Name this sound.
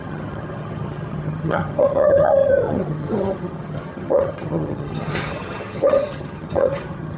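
dog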